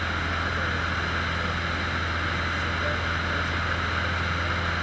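Cessna 150's Continental O-200 four-cylinder engine and propeller droning steadily in flight, heard from inside the cabin as a constant low hum under an even hiss.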